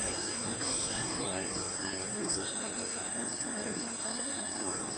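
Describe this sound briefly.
Insects in summer vegetation.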